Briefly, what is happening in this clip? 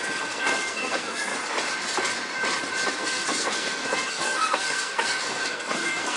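Freight train of tank cars rolling past at trackside: steel wheels clicking over the rail joints as the cars rumble and rattle steadily, with a thin steady high tone running underneath.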